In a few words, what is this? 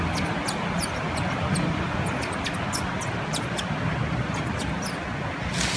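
outdoor ambience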